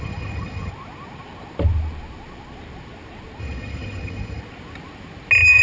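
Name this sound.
drone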